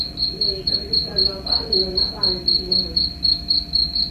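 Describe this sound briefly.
A recording of crickets chirping, played through a smartphone speaker.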